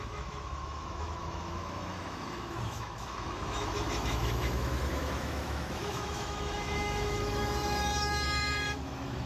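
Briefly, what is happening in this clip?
Heavy lorries rumbling past one after another with their diesel engines running, sounding air horns.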